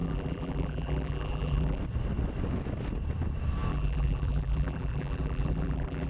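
Two A-10 Thunderbolt IIs' General Electric TF34 turbofans running on the runway, a steady high whine over a loud low rumble. Wind buffets the microphone.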